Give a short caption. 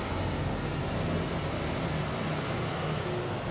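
Giant BelAZ mining dump truck driving past.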